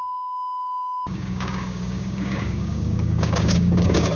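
A steady high beep tone, about a second and a half long, that cuts off abruptly: a censor bleep. It is followed by a steady low hum with noise over it that grows louder.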